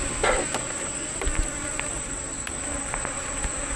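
Insects droning on one steady high-pitched tone, with a few sharp clicks.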